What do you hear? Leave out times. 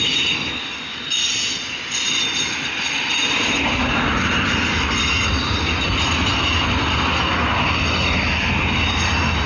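Train rolling past with its wheels squealing on the rails.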